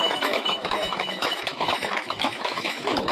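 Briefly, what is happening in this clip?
Hooves of many horses walking on an asphalt road: a dense, uneven clatter of clip-clops.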